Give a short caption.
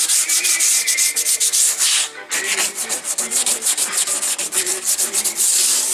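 A sanding pad is rubbed by hand over the steel door of a 1966 Ford Mustang in rapid back-and-forth strokes, with a scratchy hiss.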